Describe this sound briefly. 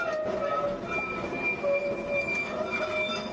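A London electric tram running along its track: its steel wheels squeal in several steady tones, over clatter and clicks from the rails.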